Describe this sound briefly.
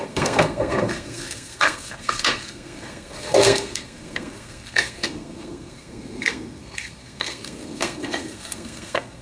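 Plastic-roadbed O-gauge train track sections (Lionel FasTrack) being handled and set down: hollow plastic clacks and knocks, a few of them sharp and loud.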